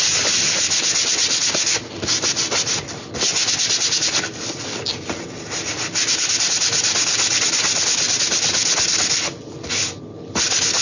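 Paper towel rubbed quickly back and forth over a waxed, painted wooden riser, buffing in the wax. Fast, even strokes of about five a second come in runs broken by short pauses.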